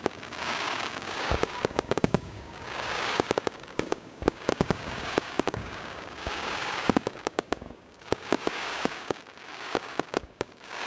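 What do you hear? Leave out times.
Aerial fireworks shells bursting.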